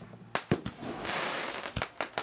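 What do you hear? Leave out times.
Aerial fireworks going off: a few scattered bangs.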